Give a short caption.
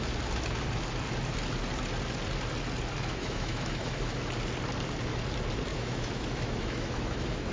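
Stone garden water fountains splashing and trickling in a steady, even patter, over a steady low rumble.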